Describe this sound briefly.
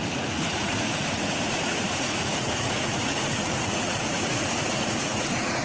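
Heavy flow of water rushing out of the discharge pipe of an electric-motor-driven FRP vertical axial flow pump and splashing into a concrete channel.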